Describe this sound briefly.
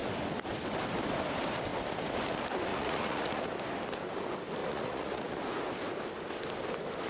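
Strong storm wind buffeting the microphone in a loud, steady rush with constant crackling, over the roar of heavy tropical-storm surf breaking on the beach.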